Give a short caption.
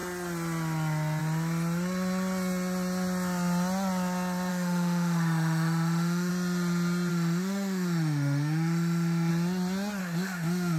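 An engine running hard under load, its pitch sagging and recovering again and again.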